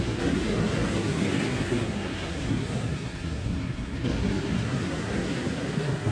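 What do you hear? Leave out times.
Wind buffeting the camcorder's microphone.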